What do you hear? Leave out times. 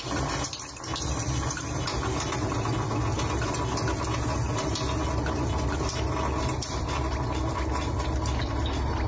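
Kitchen tap running, water splashing and drumming steadily into a stainless steel sink.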